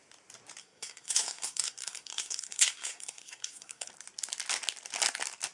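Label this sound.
booster pack wrapper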